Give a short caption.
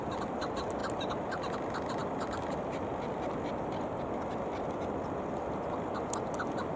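Chukar partridge calling: rapid runs of short clucking chuk notes in several bouts.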